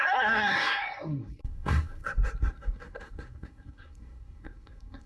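A cat's drawn-out meow, its pitch rising and then falling, lasting about a second. Then a sharp click, followed by faint, light ticks a few times a second.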